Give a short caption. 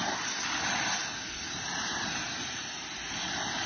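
Pressure-washer jet spraying the bottom of a white picket fence: a steady hiss of high-pressure water.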